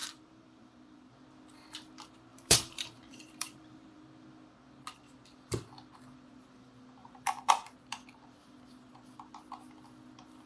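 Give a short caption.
Scattered clicks and knocks of a plastic toy walkie-talkie being handled and a small screwdriver working at the screws on its back.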